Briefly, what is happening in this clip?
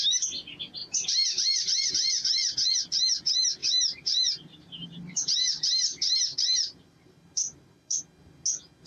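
Caged male sunbird singing.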